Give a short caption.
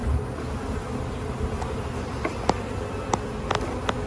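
Honey bees buzzing steadily over an opened hive, with a few light clicks as a metal hive tool touches the wooden frames.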